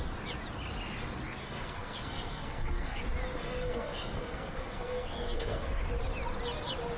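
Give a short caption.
Small birds chirping in the background, many short high chirps over a low rumble.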